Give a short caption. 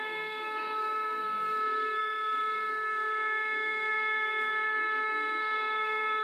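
A siren holding one steady pitch, a clear tone with a stack of overtones.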